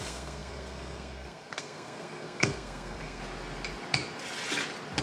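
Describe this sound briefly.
Wooden rolling pin rolling dough flat on a floured wooden tabletop.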